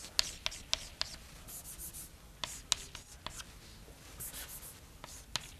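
Chalk writing on a blackboard: irregular sharp taps and short scratchy strokes as the chalk marks out symbols.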